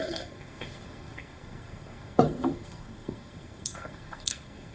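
A man sipping beer from a glass and swallowing, then a few faint, wet mouth clicks and smacks as he tastes it.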